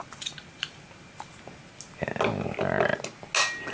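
Plastic battery packs being handled and snapped onto the battery plates of small wireless video transmitter units. There are faint ticks and fumbling, then one sharp click near the end as a battery locks into place.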